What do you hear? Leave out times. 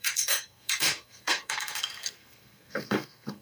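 Small clicks, taps and rattles of a toy train engine's plastic body shell and motor chassis being handled and fitted together on a tabletop.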